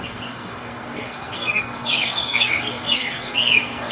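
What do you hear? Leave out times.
Birds chirping in short, quick calls.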